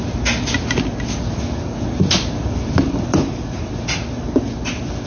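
Metal ice cream scoop working through frozen ice cream in a metal baking pan and dropping scoops into a glass bowl, giving a few scattered clicks and knocks; the loudest comes about three seconds in.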